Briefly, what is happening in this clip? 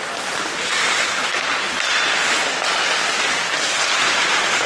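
Ice hockey play: skate blades scraping and hissing on the ice in swells, with several sharp clacks of sticks and puck.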